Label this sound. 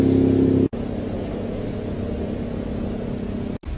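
hum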